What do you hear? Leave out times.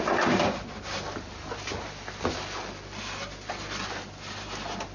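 Scattered knocks and clicks of hands handling the oil container and filler at an engine bay during an oil top-up.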